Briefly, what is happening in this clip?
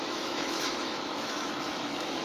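Steady background hum and hiss, with a few faint steady tones and no change in level.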